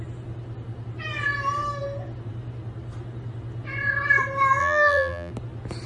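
Domestic cat meowing twice, two long drawn-out meows with a wavering pitch, the second one longer, over a steady low hum.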